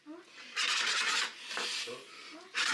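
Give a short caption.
Wire balloon whisk beating pancake batter by hand in a bowl: fast rhythmic scraping and slapping strokes.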